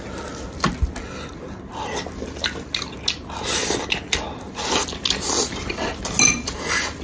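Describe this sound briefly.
Gloved hands tearing apart a braised pig's head, the meat squelching in its sauce, with scattered clicks and knocks against the plate and chewing.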